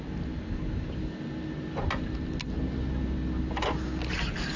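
Steady low hum with a rumble underneath, and a few sharp clicks in the middle, the last about three and a half seconds in as a baitcasting reel is handled.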